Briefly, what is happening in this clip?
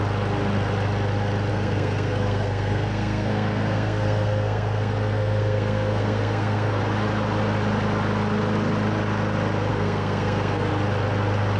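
Toro Super Recycler walk-behind mower's Honda engine running steadily with the blade spinning, cutting moderately wet, tall grass.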